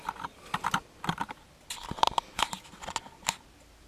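Small hard plastic parts of a new RV fresh-water pump, its fittings and strainer, being handled and set down: irregular clicks and taps, coming in quick clusters.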